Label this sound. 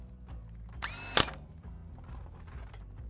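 power tool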